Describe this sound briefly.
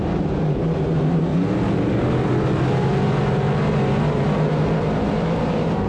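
Small-block 358 V8 of a dirt modified race car running hard on track, heard from inside the cockpit.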